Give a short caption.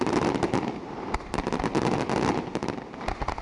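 Daytime fireworks display.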